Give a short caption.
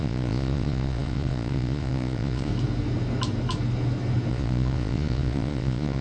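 Steady low electrical hum over a rumbling background noise.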